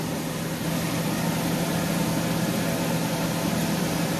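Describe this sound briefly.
Chopped garlic frying in hot oil in a small pan.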